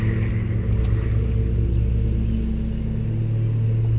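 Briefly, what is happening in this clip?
A motor or engine hums steadily at a low pitch.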